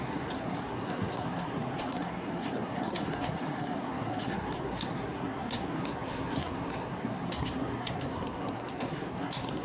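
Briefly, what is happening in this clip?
Wet mouth sounds of someone eating with their fingers.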